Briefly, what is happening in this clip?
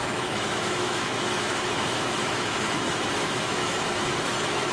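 Wood-Mizer LT50 sawmill running steadily while a walnut log is handled on its bed.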